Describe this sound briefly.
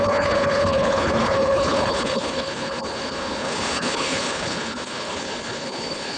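A passenger train hauled by a České dráhy class 371 electric locomotive rolls past along the platform.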